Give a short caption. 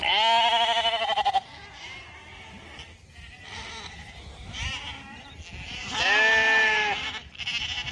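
Zwartbles lambs bleating over and over.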